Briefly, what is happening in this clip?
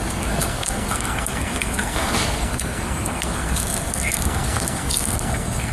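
Scattered small clicks and crunches of people eating fried dove by hand.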